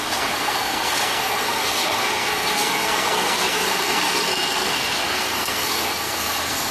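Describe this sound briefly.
Diesel railcar 137 322 rolling slowly past with its engine running, growing louder as it comes close.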